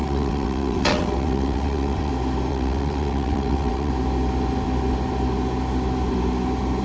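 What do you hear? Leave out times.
JCB 16C-1 mini excavator's diesel engine running steadily while the hydraulics work the boom, arm and slew, with a steady whine over the engine for much of the time. A few sharp clanks from the machine stand out.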